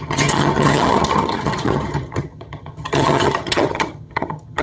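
Scraping and rustling for about two seconds, then a run of sharp clicks and taps: small objects being handled close to the microphone.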